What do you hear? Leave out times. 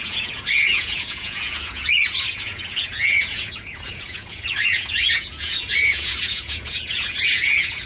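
Budgerigars chattering: a steady run of warbles, chirps and squawks from several birds, without pause.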